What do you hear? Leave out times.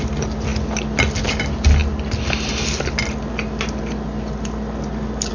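Close-miked eating of a bacon cheeseburger and fries: a run of small clicking, crunching bites and chewing over a steady low hum.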